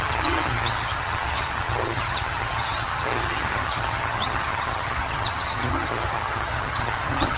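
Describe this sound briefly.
Outdoor birdsong ambience over a steady hiss and low rumble.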